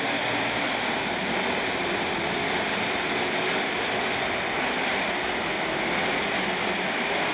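A competition pulling tractor's engine running at full power as it drags a weight-transfer sled down a dirt track, a loud, steady, unbroken roar that echoes around the arena.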